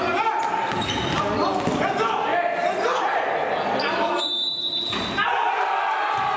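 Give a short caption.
A basketball bouncing on a gym floor during a game, amid players' voices in a large hall.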